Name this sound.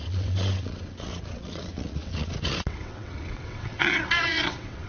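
cat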